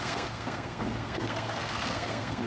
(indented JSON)
{
  "title": "淡水區文化里, New Taipei City - tide",
  "date": "2016-03-02 12:23:00",
  "description": "The river, tide\nZoom H2n MS+XY",
  "latitude": "25.17",
  "longitude": "121.43",
  "timezone": "Asia/Taipei"
}